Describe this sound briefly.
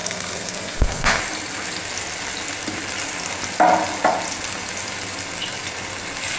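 Marinated seer fish steaks sizzling steadily as they shallow-fry in oil on a non-stick tawa. Four sharp knocks stand out over the sizzle.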